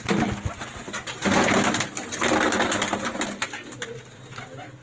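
Domestic fancy pigeons cooing, with two loud bursts of wing-flapping, about one and a half and two and a half seconds in, as birds flutter out of the loft.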